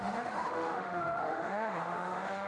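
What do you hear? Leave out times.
A drift car's engine is held at high revs, its pitch wavering up and down as the throttle is worked, while the rear tyres screech through a long, smoking drift.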